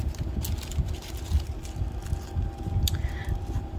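Handling noise of costume jewelry: a few light clicks and rustles as bangles and paper price-tag cards are picked up and set down, over a low steady hum.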